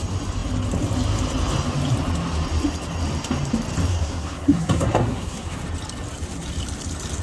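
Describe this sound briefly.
Tap water running and splashing into a stainless steel sink, with knife scraping and splashing as fish are scaled and rinsed under the stream. A steady low rumble runs underneath.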